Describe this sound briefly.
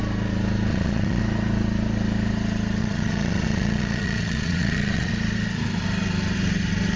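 Small engine of a wooden riverboat's long-shaft outboard running.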